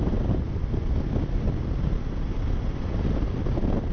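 Suzuki V-Strom 800 DE's parallel-twin engine running steadily under way, with wind rushing over the microphone.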